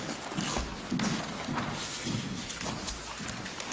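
Papers being leafed through and handled on a table close to a microphone: rustling with scattered small clicks and a few soft knocks, one about a second in and one at the end.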